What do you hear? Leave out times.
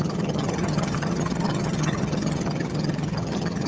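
Engine of a motorized outrigger fishing boat running steadily under way while trolling, one even drone that does not change.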